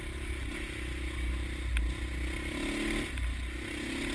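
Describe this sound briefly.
Dirt bike engine running as it is ridden along a rough trail.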